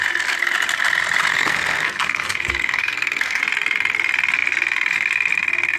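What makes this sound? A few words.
toy train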